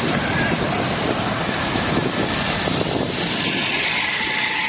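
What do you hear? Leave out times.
Electric motor and drivetrain of a radio-controlled Kyosho Blizzard EV tracked snowcat (stock sealed motor) whining, rising and falling in pitch as it is driven, over a steady rushing background noise.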